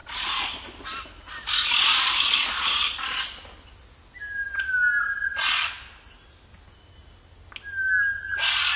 The white-winged chough (Corcorax melanorhamphos)
I just LOVE these birds and their amazing sounds. I often walk in the bush around here and come across groups of them. Despite my many experiences with these beautiful creatures this is the first time that I have actively gone out to capture their sound. I hope this is one of many recordings to come. It can only get better.
Recorded with an MS stereo set up using a sennheiser 416 paired with a MKH 30.
australia, australian-bird, birds, birdsong, chough, field-recording, forest, nature, white-winged-chough